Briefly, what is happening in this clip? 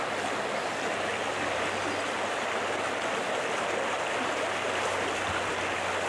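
Small rocky brook flowing over stones, a steady rush of running water.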